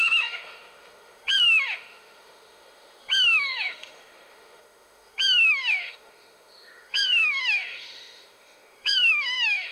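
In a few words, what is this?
buzzard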